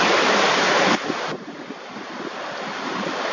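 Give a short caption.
Ocean surf breaking on an offshore reef, a steady rushing wash.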